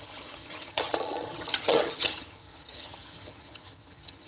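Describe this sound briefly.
Reflective reflector fabric rustling and crinkling as metal frame poles are fed through its sleeves, with scattered light clicks and knocks of the poles.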